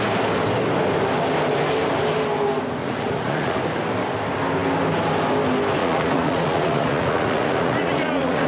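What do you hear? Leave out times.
A pack of dirt-track modified race cars' V8 engines running at racing speed around the oval. Several engines overlap, their pitch rising and falling as cars pass and go round the turns.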